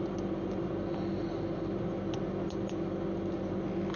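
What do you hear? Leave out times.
Small plastic building bricks or parts clicking and rattling as they are handled: a few separate clicks.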